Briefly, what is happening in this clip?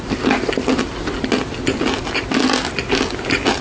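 Close-up crunching of crispy BHC Bburinkle fried chicken being bitten and chewed.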